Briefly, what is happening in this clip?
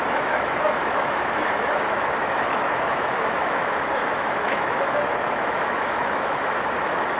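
Diesel engine of a parked Seagrave fire engine idling steadily, mixed with constant street noise.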